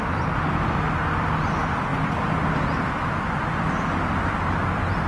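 Steady outdoor background noise, a low rumble and hiss, with short high bird chirps sounding every second or so.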